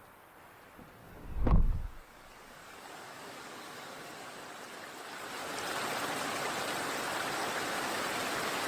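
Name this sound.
rushing noise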